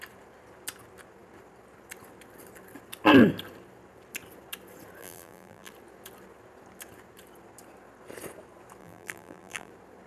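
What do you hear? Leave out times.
Close-up mouth sounds of a person eating by hand: chewing and biting with many short sharp clicks.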